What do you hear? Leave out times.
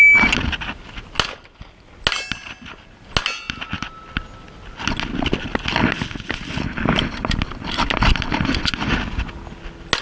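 Shot timer beep.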